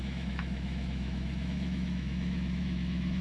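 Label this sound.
car engine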